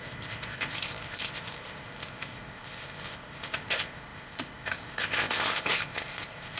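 Paper and banknotes being handled: irregular rustling and crinkling of a folded paper sheet and a rubber-banded stack of paper money. The loudest crinkling comes in a dense run about four and a half to six seconds in, then it goes quieter.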